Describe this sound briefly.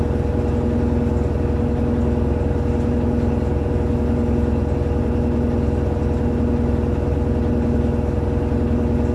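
Electrolux top-load washing machine in its spin cycle, spin-drying sneakers.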